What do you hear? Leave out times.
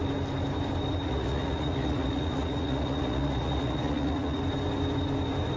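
Hastings diesel-electric multiple unit (1001) idling at the platform: a steady engine drone with a high, even whine over it.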